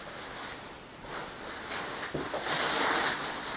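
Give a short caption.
Plastic film wrapping of a rolled memory foam mattress crinkling and rustling as it is pulled off, in several long bursts with short pauses between.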